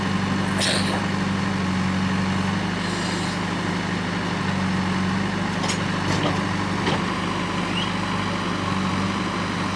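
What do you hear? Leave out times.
JCB backhoe loader's diesel engine running steadily while the backhoe arm digs and loads soil.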